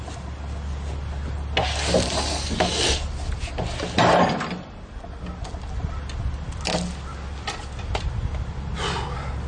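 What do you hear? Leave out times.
A heavy pine log being turned over on the steel bed of a portable sawmill: hollow wooden knocks and thuds as it rolls and drops.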